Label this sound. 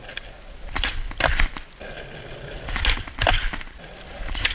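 skateboard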